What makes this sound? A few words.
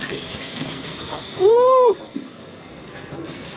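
whoop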